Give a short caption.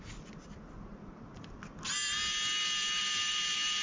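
A pen-style electric precision screwdriver drives a small screw into a drone's circuit board.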